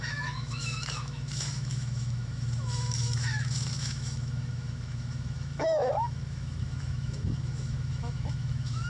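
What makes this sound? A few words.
rooster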